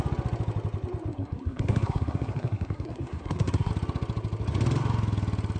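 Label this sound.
motorcycle engine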